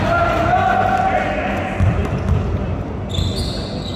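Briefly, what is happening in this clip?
Basketball game in a large gymnasium: the ball bouncing and knocking on the hardwood court amid indistinct shouts and voices of players and onlookers, echoing in the hall.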